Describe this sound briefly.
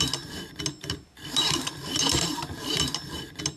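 Automated stepper-motor dialer turning a safe combination lock's spindle back and forth.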